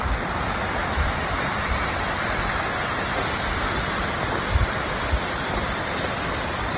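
Small mountain stream running and splashing over rocks, a steady rush, with a few short low thumps about half a second in and again around four and a half seconds in.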